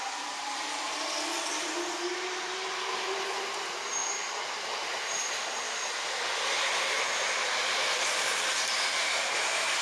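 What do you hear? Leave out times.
JR Musashino Line electric commuter train pulling out of the platform.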